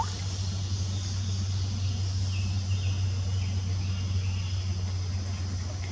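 Steady high-pitched drone of insects, over a low steady hum, with a few faint short chirps about two and a half to four seconds in.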